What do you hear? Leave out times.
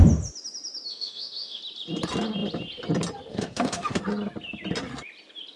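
Birds chirping in many short, quick, falling chirps.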